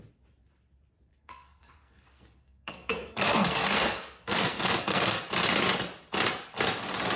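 Pneumatic impact wrench hammering in short bursts, then running without a break from about six and a half seconds in, driving down the forcing screw of a BeadBuster XB-450 bead breaker to push an ATV tire's bead off the rim. A few light clicks from handling the tool come before it starts, about two and a half seconds in.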